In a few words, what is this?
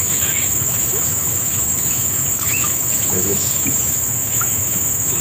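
insect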